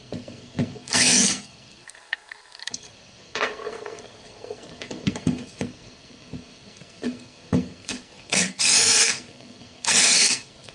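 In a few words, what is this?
power driver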